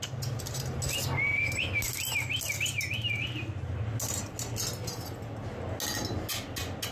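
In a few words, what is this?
clicking calls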